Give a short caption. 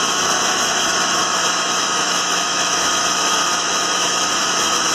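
TimberKing 2000 band sawmill's engine and hydraulics running steadily, with a slightly wavering whine over the engine noise, as the hydraulic levers are worked to turn the pine cant over.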